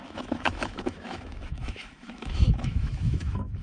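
Footsteps on loose rocky desert ground: irregular crunching clicks and knocks of gravel underfoot, with a low rumble of handling about two and a half seconds in.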